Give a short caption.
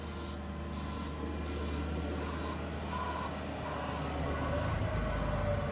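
Diesel engine of a tandem asphalt roller running as it rolls over freshly laid tarmac, with a steady whine over a deep engine drone. It grows louder as the roller comes close.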